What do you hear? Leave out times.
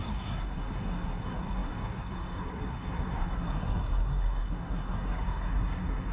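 Cabin noise of a Hyundai Creta 2022 driving in city traffic.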